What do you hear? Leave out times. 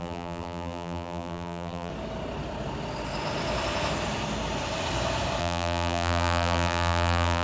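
A medium-duty diesel grapple truck runs and moves across the yard.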